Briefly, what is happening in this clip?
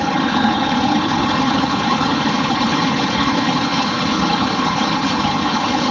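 The engine of an Industrial Brownhoist 250-ton railroad wrecking crane running steadily inside its machinery house, with an even, rapid pulsing beat.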